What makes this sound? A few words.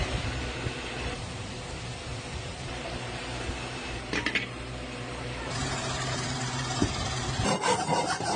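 pan scraping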